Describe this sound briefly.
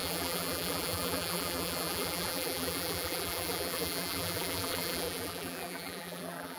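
Hoover WindTunnel V2 upright vacuum cleaner's suction motor starting up and running steadily at full speed.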